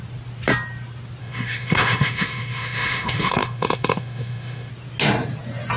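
Four sharp knocks a second or more apart, with lighter clinking and rattling between the second and third, over a faint steady low hum.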